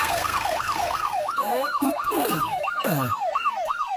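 Police vehicle siren in a fast, repeating wail, about three pitch sweeps a second. About one and a half seconds in, lower wavering sounds and a few sharp knocks join it.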